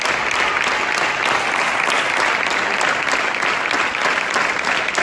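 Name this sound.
applause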